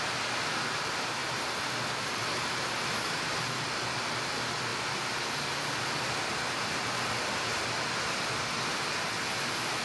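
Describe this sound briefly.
Viscose two-for-one (TFO) doubling and twisting machine running: a loud, steady whir and hiss from its many spindles, with a steady low hum underneath.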